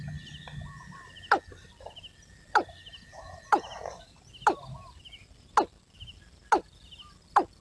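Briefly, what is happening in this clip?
Watercock calling.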